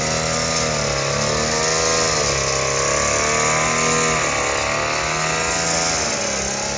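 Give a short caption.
Small engine of a wheeled parade cart with a big exhaust pipe, revving up and down so that its pitch dips and rises several times. A steady hiss runs over it.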